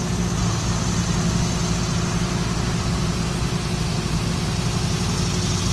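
Tow truck engine idling steadily, a low even hum.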